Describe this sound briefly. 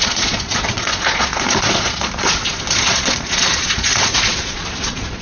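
Clear plastic wrapper crinkling and rustling on and off as it is handled and opened, faint, with sharper crackles now and then.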